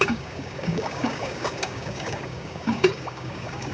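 Small water slaps and light knocks against the hull of a speedboat sitting on calm sea, over a faint steady low hum.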